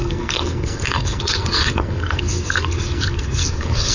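Boston terrier chewing and licking string cheese from a person's fingers: faint, irregular mouth clicks and smacks.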